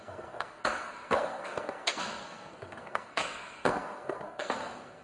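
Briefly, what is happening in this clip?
Skateboard sounds: several sharp clacks and thuds of the board popping and the trucks and wheels hitting a metal handrail and the ground, between stretches of wheels rolling, each hit echoing in a large hall.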